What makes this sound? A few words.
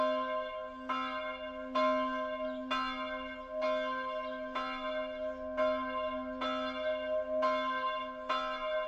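bell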